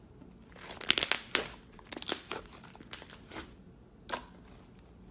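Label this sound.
slime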